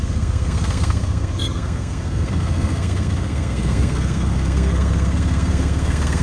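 Autorickshaw engine running steadily as the rickshaw drives along, heard from inside its open passenger cab: a loud, low, fast-pulsing hum.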